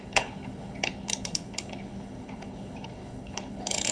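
Hand ratchet with a 10 mm socket backing out the screws of a motorcycle's plastic coolant reservoir: scattered light metallic clicks in the first two seconds, then a short quick run of ratchet clicks near the end.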